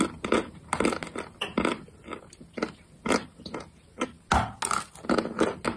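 Close-up crunching of chalk being bitten and chewed: a quick, uneven run of dry crunches, with one sharper, louder bite about four and a half seconds in.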